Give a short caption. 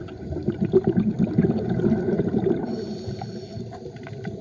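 Scuba regulator breathing heard underwater: short hissing inhalations alternate with longer rushing, gurgling swells of exhaled bubbles, a few breaths in all.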